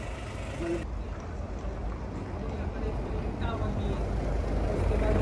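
A car driving past close by, its engine and tyres making a low rumble that grows louder toward the end as it draws near.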